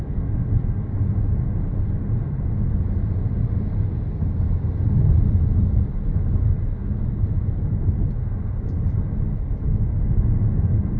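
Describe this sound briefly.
Car driving on the road: a steady low rumble of road and engine noise, with a few brief clicks scattered through it.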